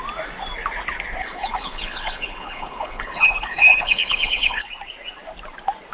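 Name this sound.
birds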